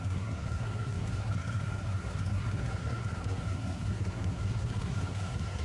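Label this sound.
car engine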